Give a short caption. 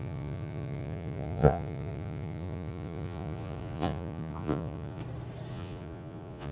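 A stainless steel pot lid being set on a braising pot in the oven.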